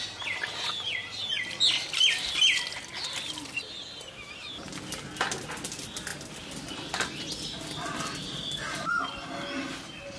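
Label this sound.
water splashing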